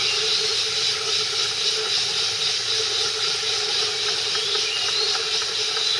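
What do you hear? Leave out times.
Steady high-pitched hiss of forest background sound, without change and with no clear bird call standing out.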